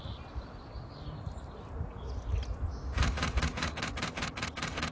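A camera shutter firing in a rapid continuous burst, about six shots a second, starting about three seconds in.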